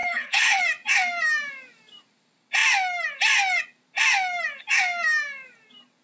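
Jackal calling: a series of about eight yelping calls, each sliding down in pitch and lasting about half a second, in quick runs of two or three with short pauses between.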